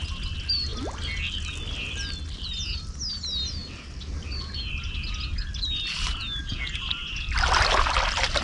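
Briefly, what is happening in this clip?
Small birds chirping continuously.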